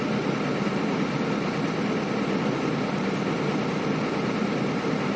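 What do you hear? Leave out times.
Hino 500 FM260JD truck's inline-six diesel engine running steadily at a raised idle of about 1000 rpm, heard from inside the cab, to drive the air compressor while the brake and clutch air tanks fill to near full pressure.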